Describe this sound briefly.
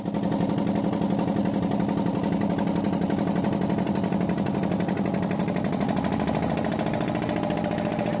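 Boat engine running steadily with a fast, even pulse.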